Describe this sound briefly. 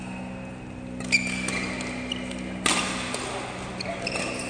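Badminton doubles rally: a string of sharp racket strikes on the shuttlecock.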